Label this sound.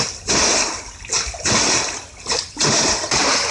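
water splashing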